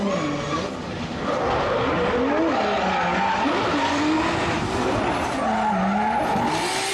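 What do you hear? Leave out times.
Toyota GT86 drift cars drifting, their engines revving up and down with the throttle while the tyres squeal and hiss through long slides.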